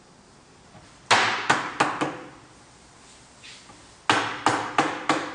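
Mallet blows on a walnut table frame, knocking glued joints home: four quick strikes about a second in, then five more near the end, each with a short ring.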